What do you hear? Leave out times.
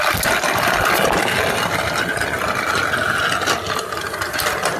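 Battery-powered TrackMaster Diesel 10 toy train running on plastic track: the steady whir of its small electric motor.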